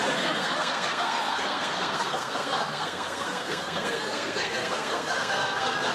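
Studio audience laughing at a punchline: a long, steady wash of laughter from many people.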